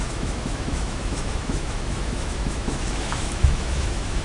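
Pencil writing on paper: short, faint scratching strokes as words are lettered by hand, with one soft bump against the table about three and a half seconds in.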